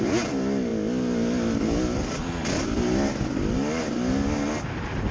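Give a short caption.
KTM 250 XC two-stroke dirt bike engine being ridden hard.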